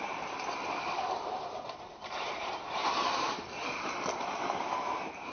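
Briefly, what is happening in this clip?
1/8-scale electric RC car with a Castle Sidewinder 2200 kV brushless combo driving on gravel: motor whine and tyres churning gravel.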